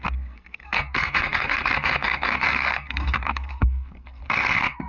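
Airsoft rifle firing on full auto, heard up close from a camera mounted on the gun: a rapid mechanical rattle of about two seconds beginning a second in, then a shorter burst near the end.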